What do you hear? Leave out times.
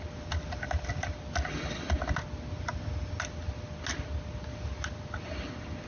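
Lock pick working the pins in the rear of a brass Schlage split-core padlock's core under tension: small irregular clicks and taps of steel pick against pins and brass.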